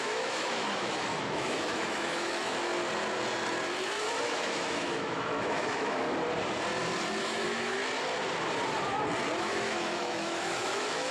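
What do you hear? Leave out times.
Two drift cars, a Nissan 370Z and a Ford Mustang, driven hard in a tandem drift. Their engines rise and fall in pitch over and over as the throttle is worked, over a loud hiss of spinning, smoking tyres.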